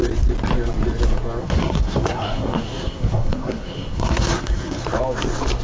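Clicks and knocks of an aluminium case being handled as its lid is lifted open, under faint voices.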